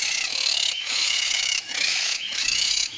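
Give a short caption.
Many caged small parrots, such as budgerigars and parakeets, chattering and chirping at once in a dense, unbroken twitter.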